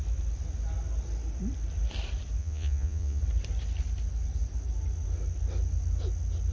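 Insects chirring in a steady, high-pitched drone, over a low rumble, with a few short soft clicks or rustles about two seconds in and again near the end.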